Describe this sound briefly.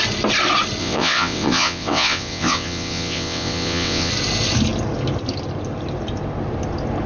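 Kitchen tap running into a stainless-steel sink while a piece of sea cucumber is rinsed under the stream by hand.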